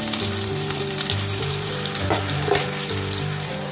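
Marinated chicken pieces sizzling and crackling in hot melted butter as they are added to the pan, with a few light knocks near the start and again about two to two and a half seconds in.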